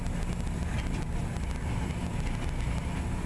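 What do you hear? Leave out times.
Diesel locomotive running, heard from inside its cab: a steady low drone.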